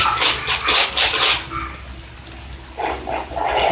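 A quick run of sharp computer mouse clicks in the first second and a half, as keys are pressed on an on-screen calculator emulator, then faint low background sound.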